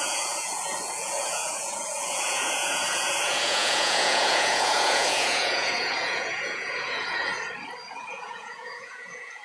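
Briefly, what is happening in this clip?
Handheld hair dryer blowing.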